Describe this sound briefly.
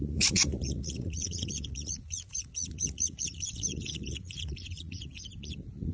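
Grey shrike nestlings begging in the nest.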